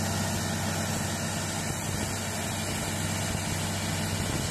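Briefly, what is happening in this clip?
Diesel engine of a tracked surface drill rig running steadily as the rig moves and turns on its crawlers.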